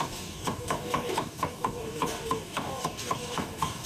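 Chef's knife chopping onion on a cutting board, the blade knocking the board in a quick, steady rhythm of about four strokes a second.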